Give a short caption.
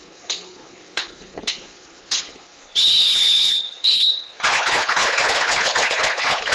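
Shrill whistle blasts.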